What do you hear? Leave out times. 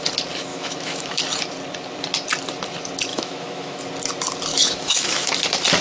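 Crunchy potato snack pieces (Ogamja Honey Milk) bitten and chewed close to the microphone. The crisp crunching comes in bursts, with quieter pauses between mouthfuls.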